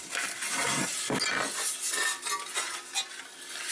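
Lawnmower recoil starter being wound by hand, its pulley turned in the housing against the starter spring: scattered metal clicks, clinks and scraping, with one louder clack about one and a half seconds in. The spring is being wound up tight before the new pull rope is fitted.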